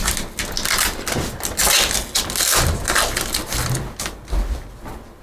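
Foil wrapper of an Upper Deck Goodwin Champions trading card pack being torn open and crinkled by hand, in a run of crackling bursts that are loudest about one and a half and two and a half seconds in. It dies down near the end as the cards come out.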